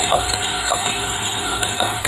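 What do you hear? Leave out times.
Hand screwdriver driving a screw into a wooden deck post, with irregular short creaks and clicks as the screw turns and bites and the driver is regripped. The screw is being tightened home.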